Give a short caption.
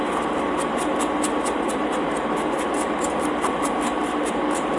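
A steady hum with two steady tones and fast, even ticking in the treble runs throughout. Over it are faint scratching and rubbing sounds of hands tearing a soft pretzel pizza crust.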